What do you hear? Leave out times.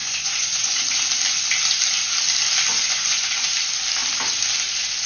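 Ginger-garlic paste sizzling and spattering in hot oil with curry leaves in a kadhai, stirred with a steel ladle.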